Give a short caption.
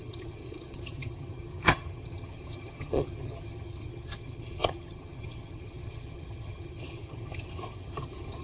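Chicken thighs simmering in gravy in a pot, with a steady low hum underneath.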